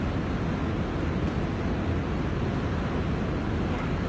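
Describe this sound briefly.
Steady rushing of a flooded river's water, an even unbroken noise.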